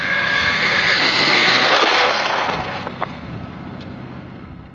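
A radio-controlled car speeding past, its high motor whine and tyre noise rising to a peak about two seconds in. The whine drops in pitch as the car passes, then fades away.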